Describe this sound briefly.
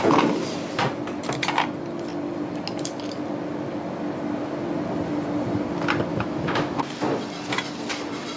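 Restaurant kitchen work: scattered clinks and knocks of dishes, utensils and wooden surfaces being handled, over a steady hum.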